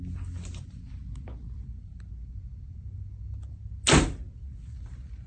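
A Hoyt compound bow shot once about four seconds in: a single sharp crack as the arrow is released and punches through a paper tuning sheet. A low steady hum runs underneath.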